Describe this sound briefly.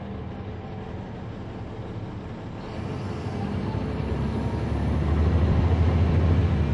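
Caterpillar C13 ACERT diesel engine of a NABI 40-ft transit bus, heard from on board.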